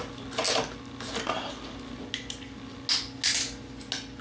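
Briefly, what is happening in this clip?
Irregular light clicks and rattles of small metal and plastic parts and wiring being handled by hand.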